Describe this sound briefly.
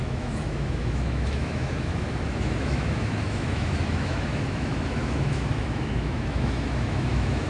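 City street ambience of road traffic running steadily alongside.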